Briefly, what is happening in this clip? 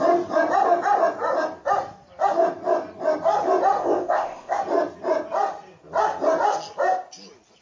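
Central Asian Shepherd Dog barking in rapid, repeated runs of deep barks.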